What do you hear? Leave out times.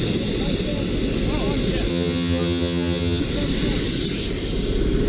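Helicopter running at close range: a steady, loud rotor and engine noise with a constant high whine.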